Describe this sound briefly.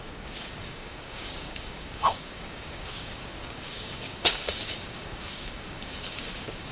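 Tropical forest ambience: steady hiss under rhythmic insect chirping.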